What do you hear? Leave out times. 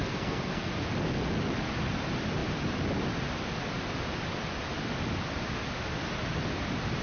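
Iguazu Falls: a huge waterfall's water plunging over the cliffs into its spray-filled gorge, heard as a loud, steady, unbroken rush.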